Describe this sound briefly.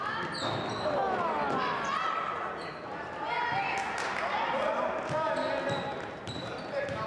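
Basketball game in a gymnasium: a ball bouncing on the hardwood court amid repeated knocks, and voices of players and spectators calling out, echoing in the hall.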